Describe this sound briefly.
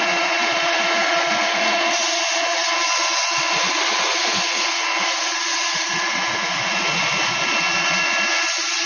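CNC router's 3 kW air-cooled spindle whining at a steady speed while its 1/4-inch single-flute carbide upspiral bit cuts through 1/8-inch acrylic sheet, a dense hissing cut noise under several steady tones.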